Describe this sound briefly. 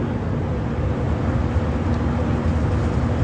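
Steady in-flight cabin drone of an Airbus A319-111, its CFM56 engines and the airflow over the fuselage heard from inside the cabin as a low, even roar with a faint hum.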